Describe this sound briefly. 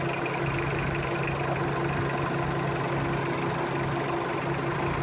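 Toyota 2C four-cylinder diesel idling while its injection pump timing is being adjusted.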